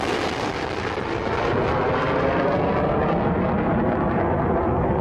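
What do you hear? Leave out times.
Launch of a P-800 Oniks supersonic anti-ship missile.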